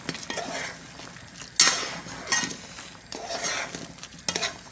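A metal spoon stirring thick ogbono soup in a metal pot: a wet, scraping swish with each stroke, about once a second, with light clinks of the spoon against the pot.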